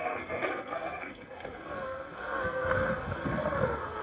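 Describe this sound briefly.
Radio-controlled scale crawler driving off-road.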